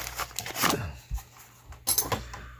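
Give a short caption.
Cardboard trading-card box being opened by hand and its contents slid out: scattered short scrapes, taps and rustles of cardboard, with foil card packs and a plastic card holder being handled.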